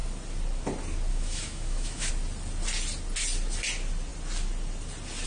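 Scattered short rustles and scuffs as hanging canvas fabric is handled and smoothed by hand, over a low steady hum.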